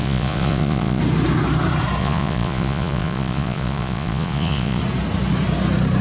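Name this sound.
road traffic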